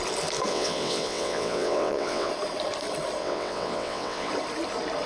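Steady rushing of running water with a few faint crackles from a wood campfire, and a soft low thump at the very start.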